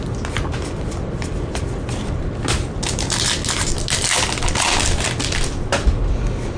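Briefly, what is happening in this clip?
Foil wrappers of trading-card packs crinkling and tearing open by hand, mixed with cards being slid and flicked through; irregular rustles and sharp clicks.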